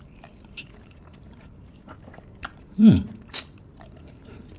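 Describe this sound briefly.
Close-miked chewing and wet mouth smacks from eating cheese-covered dumplings, with many short, scattered clicks.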